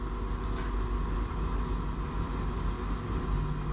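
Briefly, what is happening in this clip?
Steady hiss of chillies, shallots and garlic frying in oil in a pan on an induction hob, over the hob's constant cooling-fan hum, with a few faint ticks as sliced chillies and petai beans drop into the pan.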